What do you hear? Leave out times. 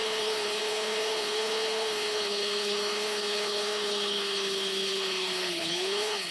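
Two-stroke chainsaw ripping lengthwise along a log, guided by a small bar-mounted chainsaw mill.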